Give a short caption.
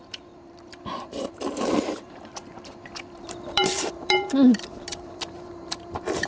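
Chopsticks clicking and scraping against bowls while eating and stirring food, many small sharp clicks.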